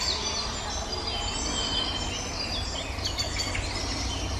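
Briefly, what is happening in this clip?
Several songbirds singing and chirping, short repeated notes overlapping from different birds, over a low steady rumble.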